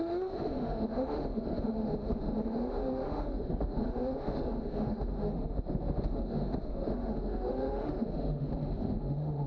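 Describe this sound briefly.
Speedcar Xtrem racing buggy's engine, heard from on board while racing on dirt, its revs rising and falling again and again through the corners over a steady rumble.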